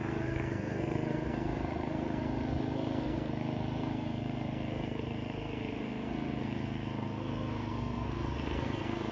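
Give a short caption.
Walk-behind lawn mower engine running steadily, growing gradually louder as the mower is pushed closer along the grass.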